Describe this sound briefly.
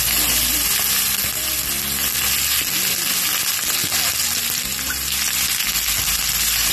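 Sliced carrots, onion rings, sweet peppers and scotch bonnet peppers sizzling steadily in hot oil in a non-stick frying pan, starting the moment they hit the oil. A few sharp clicks and knocks come as the vegetables are stirred and tossed. This is the quick fry that draws out their flavour for the pickle.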